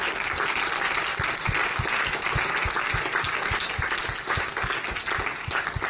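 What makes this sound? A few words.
applause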